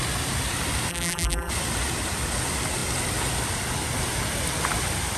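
Water cascading over a spherical fountain and splashing into its basin: a steady rushing hiss, with a low rumble underneath.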